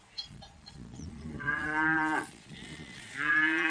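Cows mooing: two long, steady calls, the first about one and a half seconds in and the second about a second after it ends, over a low rustle.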